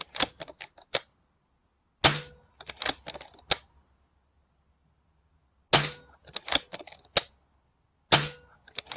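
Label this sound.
air rifle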